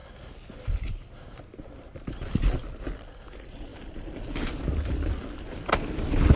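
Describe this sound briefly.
Mountain bike ridden down a dirt and leaf-covered forest singletrack: tyres rolling with a steady rumble, the chain and frame rattling, and frequent sharp knocks as it hits roots and rocks.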